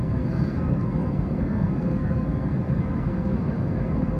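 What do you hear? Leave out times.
Steady low rumble of an airliner taxiing, heard from inside the cabin, with a faint steady engine hum.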